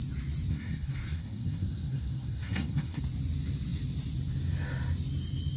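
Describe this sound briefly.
Steady high-pitched chorus of rainforest insects over a low rumble.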